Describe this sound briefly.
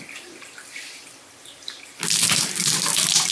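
Water poured from a glass jug into a drinking glass.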